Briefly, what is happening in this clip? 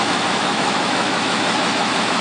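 Gardner 8L3 eight-cylinder diesel engine running steadily, a dense, even clatter of rapid firing pulses.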